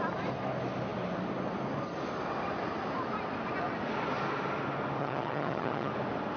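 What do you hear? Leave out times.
Busy downtown street ambience: steady traffic noise with the voices of passers-by mixed in.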